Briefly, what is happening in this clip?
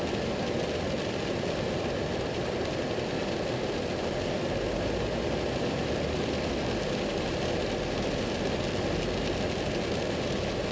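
Rain falling on a car's roof and windshield, mixed with the car's engine and tyre noise on a wet road, heard from inside the cabin. The noise is loud and steady throughout.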